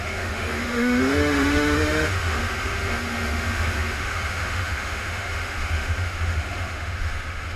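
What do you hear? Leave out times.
Engines of several off-road vehicles running and revving, their pitch rising and falling as they work.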